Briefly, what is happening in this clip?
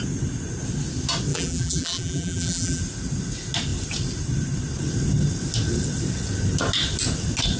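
Glutinous-rice dumplings deep-frying in oil in a wok.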